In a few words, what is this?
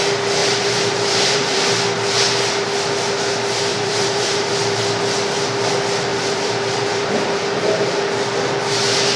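paint roller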